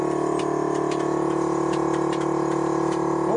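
Air-ride suspension compressor running steadily, a continuous even hum as it builds air pressure for the air suspension, with faint irregular clicks over it.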